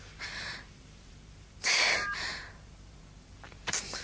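A woman's audible, upset breathing, with one sharp loud breath about two seconds in. A mobile phone's two-tone keypad beeps sound at the start and once more just after the sharp breath, and a sharp click comes near the end.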